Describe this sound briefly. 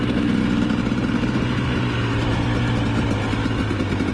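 KTM 250 SX single-cylinder two-stroke motocross engine under way, revving up and down with the throttle.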